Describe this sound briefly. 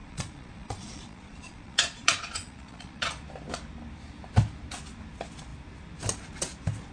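Hard plastic card holders and clear acrylic display stands clicking and tapping as they are handled and set down on the table: a series of small clicks.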